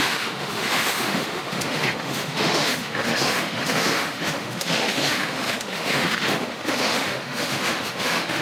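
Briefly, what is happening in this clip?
Heavy tent fabric rustling as it is handled and stretched.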